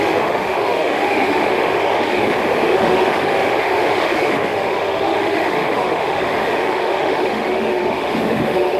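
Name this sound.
freight train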